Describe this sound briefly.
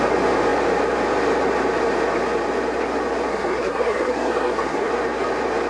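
F-15 Eagle twin-turbofan jet noise on takeoff.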